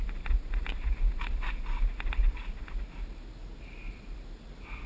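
Mountain bike rolling down a dirt singletrack, heard from a camera riding along: a steady low rumble with scattered clicks and rattles from the bike over bumps, thinning out in the second half.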